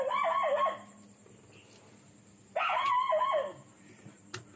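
A dog giving two quick runs of short cries that fall in pitch, one at the start and one about three seconds in, with a few light clicks near the end.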